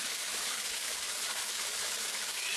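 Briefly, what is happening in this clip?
Steady splashing hiss of a small waterfall.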